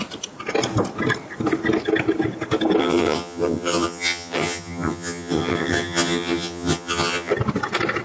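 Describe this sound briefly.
A screwdriver turns out the mounting screws of a CPU tower cooler on a workstation motherboard, with small metal parts being handled.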